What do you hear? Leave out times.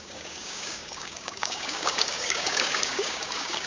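Shallow water lapping and splashing around a sea bass held in it by hand.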